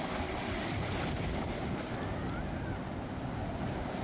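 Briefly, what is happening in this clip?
Small waves washing in over a sandy shore.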